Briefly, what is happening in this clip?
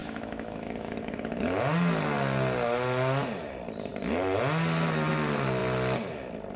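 Small handheld chainsaw revving up in repeated surges as it cuts through limbs of a gum tree, dropping back to a lower running speed between cuts.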